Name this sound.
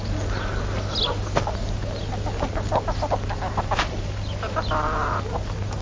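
goat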